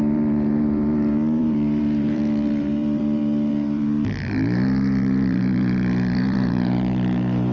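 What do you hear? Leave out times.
Snowbike's dirt-bike engine running hard at high, steady revs while the track churns through deep powder. The pitch dips briefly and climbs back several times as the throttle is rolled off and reopened.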